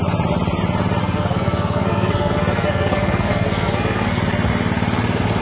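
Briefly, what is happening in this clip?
Small single-cylinder petrol engine, Tesla-branded, running at a steady speed and driving a fish-pellet extruder through a belt and pulley.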